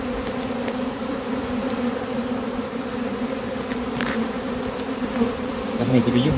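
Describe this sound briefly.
A swarm of honeybees buzzing steadily in a close, even hum around and on a nucleus hive box.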